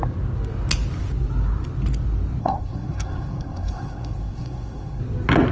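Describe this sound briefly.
Scattered sharp clicks and snaps of pliers and side cutters cutting and prying apart the plastic analog stick module on a PS4 controller board.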